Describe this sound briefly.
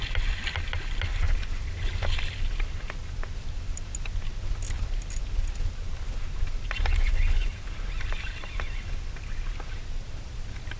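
Water slapping and splashing against a kayak hull on choppy water over a steady low rumble.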